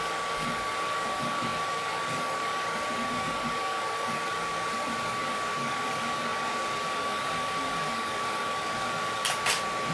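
Fisher delta 3D printer running mid-print: a steady fan whir with a constant high tone, under the short, shifting hum of its stepper motors as the print head moves. Two sharp clicks about nine and a half seconds in.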